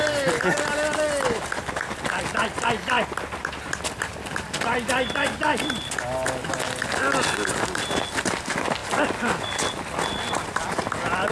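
Running footsteps of several runners jogging past on a gravel road, a quick run of crunching steps, with a voice calling out cheers near the start and now and then after. Short high beeps, mostly in pairs, sound a few times in the middle.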